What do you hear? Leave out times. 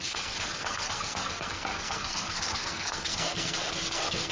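Hand wet sanding of a primed motorcycle fairing panel with 600-grit paper: a continuous scratchy rubbing in rapid short back-and-forth strokes as the primer is smoothed before paint.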